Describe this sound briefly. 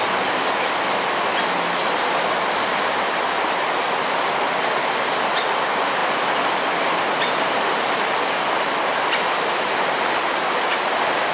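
Insects calling steadily: a constant high-pitched drone with a faint chirp repeating at an even pace, over an even hiss of forest ambience.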